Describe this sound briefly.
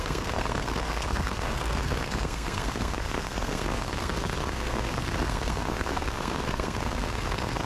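Heavy rain falling steadily on paving, grass and trees, a dense unbroken hiss.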